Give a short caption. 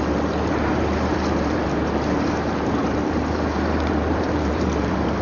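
The CSL St-Laurent, a 738-foot Great Lakes bulk carrier, passing close by: a steady low engine drone with a few held tones, over a constant rush of water and wind.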